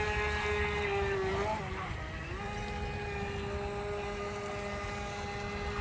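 Electric motor of a battery-powered RC speed boat whining steadily at full throttle. About one and a half seconds in, the whine wavers and drops away for under a second, then comes back at the same pitch.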